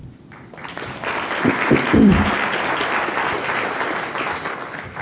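Audience applauding, starting about half a second in and dying away near the end, with a brief voice close by about one and a half seconds in.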